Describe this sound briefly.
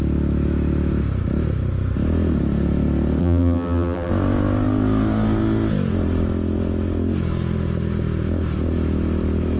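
2022 KTM RC 390's single-cylinder engine under way, heard from the rider's seat. Its pitch climbs and drops back again and again as the throttle is opened and closed.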